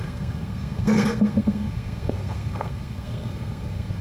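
A baseball pitch smacks into the catcher's mitt once, sharply. About a second later a short voice call follows.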